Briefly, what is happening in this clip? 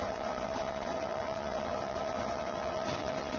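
CNC lathe running, its chuck spinning a steel bar against the tool, with a steady machine whine of a few constant tones over a running hum.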